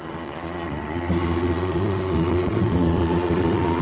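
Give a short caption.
Sur-Ron X electric dirt bike's motor and drivetrain whining under way.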